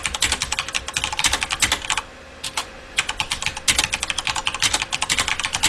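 Typing on a computer keyboard: a quick run of key clicks, with a short pause a little before halfway.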